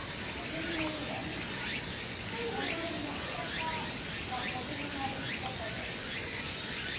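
Insects shrilling steadily, with one high, even trill that cuts off about four and a half seconds in.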